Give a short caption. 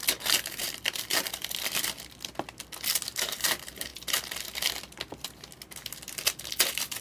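Plastic wrapping on trading-card mega boxes and their packs crinkling and tearing as they are ripped open, in irregular bursts of crackle.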